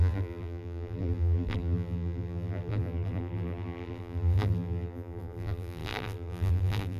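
A few light clicks and ticks as a stubby screwdriver tightens a bolt on the heater control lever linkage under a car's dashboard, over a steady low rumble.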